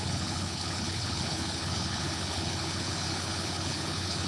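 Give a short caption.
Kubota DC-35 mini rice combine harvester running steadily as it harvests, its diesel engine and threshing machinery making a constant hum.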